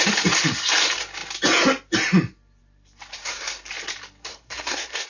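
A man coughing repeatedly into his fist, then a plastic crisp packet crinkling as it is handled and pulled open.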